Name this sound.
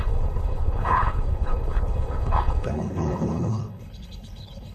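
duck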